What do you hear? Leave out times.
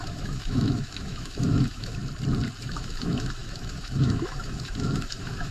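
Muffled water noise on a submerged camera held by a snorkeler.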